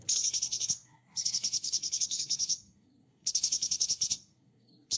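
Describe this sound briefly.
Cucak cungkok leafbird singing vigorously in harsh, rough phrases.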